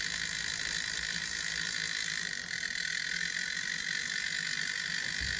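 An old model F-unit diesel locomotive's motor and gear train running steadily with a rough, buzzing whine while its wheels spin on a wheel-cleaning pad; it sounds horrible, from a mechanism that had not run in years. A soft bump about five seconds in.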